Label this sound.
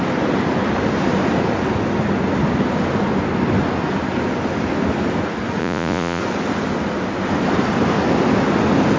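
wind and water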